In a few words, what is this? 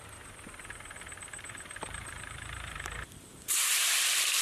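frying onions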